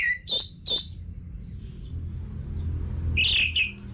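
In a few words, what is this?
thrush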